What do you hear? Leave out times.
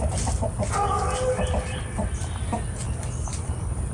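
A crowd of domestic rabbits shifting on straw, with soft rustles and small scattered clicks.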